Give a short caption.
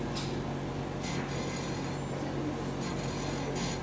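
Industrial robot work cell running with a steady mechanical hum and a few scattered clicks.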